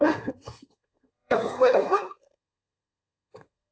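A woman's two short, breathy vocal outbursts without words, about a quarter second in and again around one and a half seconds in, then a faint click near the end.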